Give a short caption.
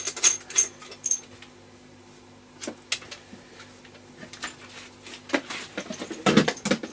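Irregular clicks, knocks and rattles of a CB radio, its coiled microphone lead and power cables being handled and reconnected on a workbench.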